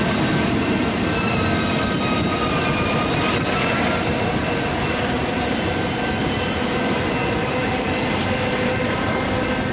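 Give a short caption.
Flatcars of a rail train loaded with long welded rail rolling past, a steady rumble with metal squealing held on several high pitches.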